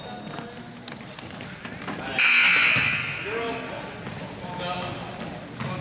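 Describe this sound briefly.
Indoor basketball game: a basketball bouncing on the hardwood court, short high sneaker squeaks, and players and spectators calling out.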